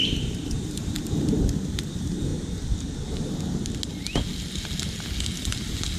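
Wood campfire crackling, with sharp scattered pops over a steady low rumble.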